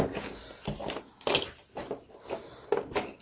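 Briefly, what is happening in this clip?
Cardboard jigsaw puzzle pieces being handled on a tabletop: a string of irregular light taps and scuffs as pieces are picked up, slid and pressed together.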